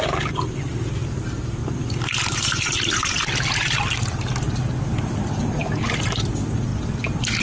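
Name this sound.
water splashing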